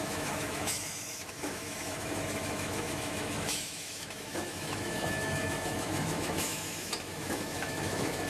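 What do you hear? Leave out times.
Automatic jumbo toilet-paper roll cutting machine and its conveyor running.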